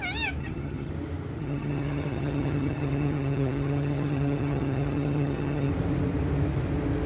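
An Indian ringneck parakeet gives a short warbling whistle, sweeping up and down in pitch, in the first half-second. A steady low hum follows.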